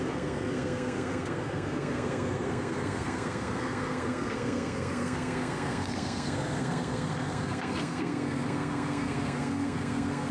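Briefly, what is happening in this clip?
Caterpillar tracked hydraulic excavator's diesel engine running steadily while the boom and bucket dig soil, its low note changing now and then. A few light knocks sound over it.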